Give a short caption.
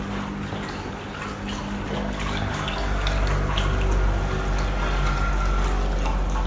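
Trickling, dripping water over a steady low hum, with scattered small ticks.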